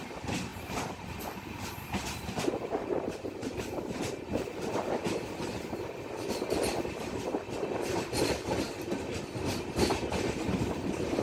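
A freight train of open-top wagons passing close alongside, with a steady rolling rumble of steel wheels on rail, broken by frequent irregular clicks and knocks.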